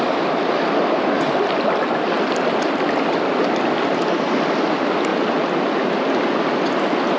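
Fast river current rushing steadily over rocks. Near the end comes a short splash as the hooked mountain whitefish thrashes at the surface.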